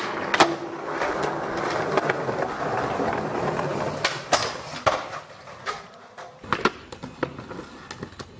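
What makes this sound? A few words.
skateboard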